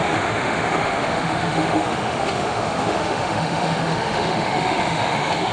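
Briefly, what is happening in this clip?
Sonalika tractor's diesel engine running steadily under load while driving a super seeder, its rotor churning dry soil.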